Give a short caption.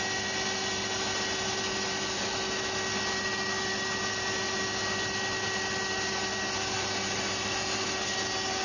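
Bütfering wide-belt sander running steadily: an even machine hum with several fixed whining tones over a noisy rush. Wooden boards are being fed through on its conveyor belt.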